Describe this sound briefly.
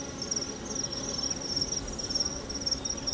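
A dense chorus of insects trilling steadily at a high pitch.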